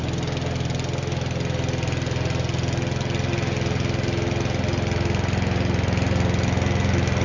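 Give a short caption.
Small engine of an old Hecht walk-behind lawn mower running steadily while mowing.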